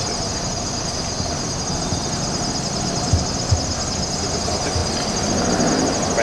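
Insects chirring in a steady, high, rapidly pulsing drone over faint outdoor background noise, with two soft low thumps around the middle.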